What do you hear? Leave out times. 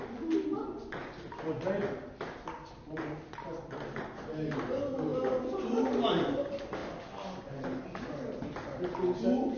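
Table tennis balls clicking off bats and tables in many quick, irregular strikes from several games at once.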